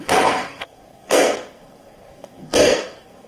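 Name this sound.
hand clap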